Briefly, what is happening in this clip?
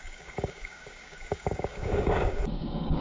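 A few sharp knocks.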